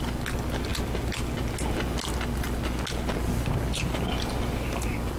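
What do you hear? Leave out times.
Close-miked chewing of roast chicken.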